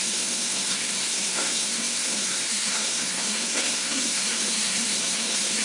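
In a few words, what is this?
water tap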